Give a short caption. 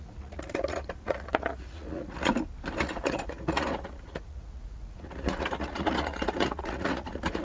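Small hard parts rattling and clicking irregularly as they are rummaged through by hand, over a steady low hum.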